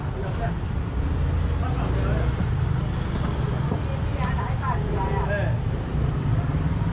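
Busy market-stall ambience: a steady low rumble under background voices, with a single sharp knock of a knife on a cutting board about halfway through as a fish is cut.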